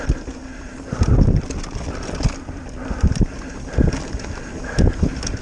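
Mountain bike rolling fast down a dirt trail, its tyres, suspension and frame jolting and rattling over roots and bumps. The jolts come as irregular heavy thumps every second or so over a steady rushing noise.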